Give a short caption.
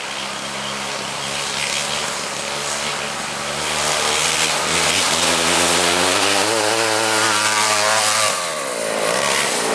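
McCulloch MC-92 single-cylinder two-stroke kart engine running hard, its pitch rising and falling repeatedly as the kart is driven.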